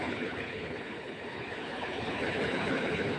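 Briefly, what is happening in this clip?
PKP Intercity passenger coaches hauled by an EP07 electric locomotive rolling past along the platform: a steady running noise of wheels on rail that swells and eases in loudness as the coaches go by.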